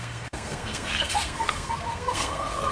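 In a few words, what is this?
chicken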